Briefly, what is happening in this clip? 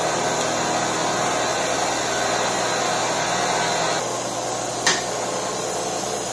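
Milling machine running as its cutter mills around a round boss on a metal part held in a machine vise: a steady machining drone with a high hiss.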